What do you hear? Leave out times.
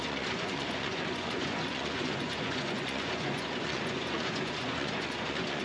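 New Holland small square baler running as it picks up and bales a windrow of grass hay, a loud, steady mechanical rattle.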